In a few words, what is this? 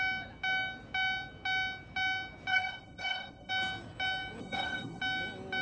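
traverser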